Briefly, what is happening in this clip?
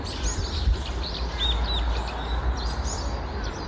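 Outdoor ambience of small birds chirping and twittering over a steady low rumble.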